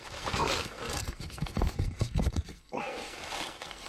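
A person clambering through a cramped attic: irregular knocks and thumps against the timber joists, with rustling as he moves.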